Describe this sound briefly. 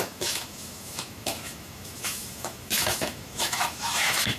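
Tarot cards being shuffled by hand.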